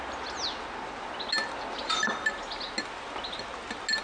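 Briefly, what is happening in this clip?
Metal fork whisking a lime juice and oil dressing in a small ceramic bowl, clinking sharply and irregularly against the bowl's side a dozen or so times.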